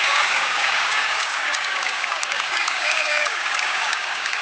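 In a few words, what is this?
crowd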